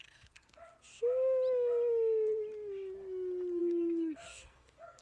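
A dog howling: one long call of about three seconds, starting about a second in and sliding slowly down in pitch.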